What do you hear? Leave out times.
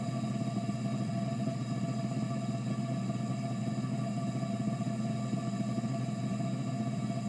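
Homemade propane-air combustion chamber running steadily with a blue flame in its barrel: a constant loud rushing sound of burning gas and forced air with several steady hum tones through it, unchanging throughout.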